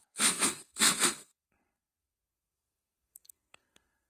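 Two breathy bursts of a man's voice, like whispered laughter or heavy exhales, in the first second and a half, followed by a few faint clicks near the end.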